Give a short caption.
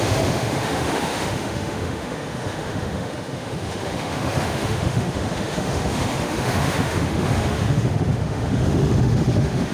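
Wind buffeting the microphone over the rush and splash of water along the hull of a small boat under way.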